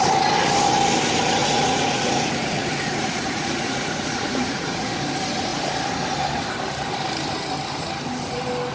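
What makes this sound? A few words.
go-kart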